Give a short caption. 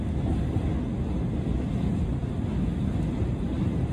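Seoul Subway Line 4 train running steadily across a steel truss bridge, heard from inside the car: a loud, even low rumble of wheels on rails.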